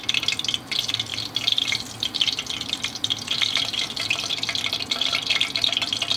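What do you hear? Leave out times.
Breaded patties deep-frying in hot oil.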